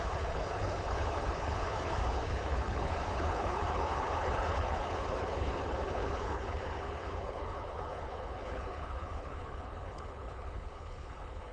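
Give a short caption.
Airbus A330-200's twin jet engines running as the airliner rolls along the runway: a heavy roar with a whine that rises in pitch.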